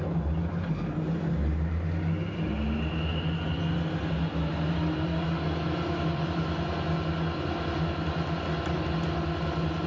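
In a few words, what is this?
lathe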